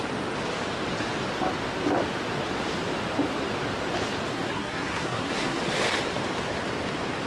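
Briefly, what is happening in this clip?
A wooden pole knocking against forked wooden posts as it is lifted and set in place.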